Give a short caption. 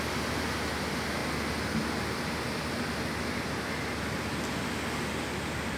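Steady rushing noise of sea surf washing onto a sandy beach below.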